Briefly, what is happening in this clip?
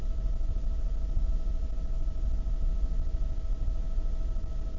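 Helicopter engine and rotor noise heard from inside the cabin in flight: a loud, steady low rumble with a steady whine on top.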